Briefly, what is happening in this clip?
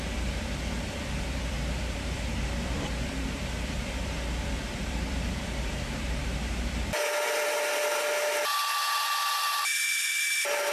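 A steady low rumble with hiss and a few sharp clicks.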